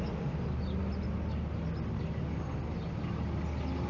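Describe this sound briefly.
A motor vehicle's engine running steadily in street traffic, a continuous low hum with no change in pitch.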